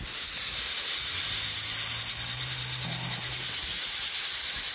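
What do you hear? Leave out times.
Coucal nestlings hissing loudly and steadily as they beg with open mouths for food.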